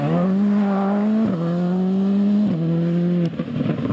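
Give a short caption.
Škoda Fabia R5 rally car's turbocharged four-cylinder engine revving hard through the gears, its pitch climbing and falling again and again with each shift. Loud bursts of tyre and loose-surface noise come several times as the car is driven hard, over several passes cut together.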